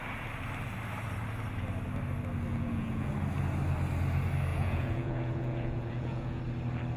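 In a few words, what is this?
motorcycle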